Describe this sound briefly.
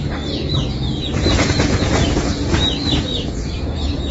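Many small birds chirping together in an evening chorus: quick, short arched chirps overlapping one another.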